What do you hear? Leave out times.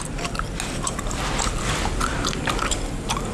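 Bubblegum chewed and cracked close to the microphone.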